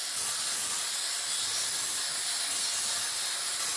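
Two angle grinders grinding steel, deburring the cut edges of perforated square steel tubing: a loud, steady, hissing grind of abrasive disc on metal. It gets louder about half a second in.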